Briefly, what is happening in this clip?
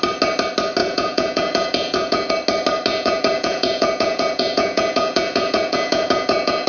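Rapid, evenly paced hammer strikes on a metal driver, tapping a new ceramic wheel bearing into a motorcycle's rear wheel hub, each blow ringing metallically.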